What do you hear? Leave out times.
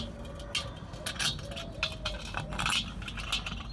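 Irregular light metallic clicks and clinks, a few louder than the rest, as the inner part of a BBQ Guru universal adaptor is handled and screwed on against the steel bowl of a Weber kettle grill.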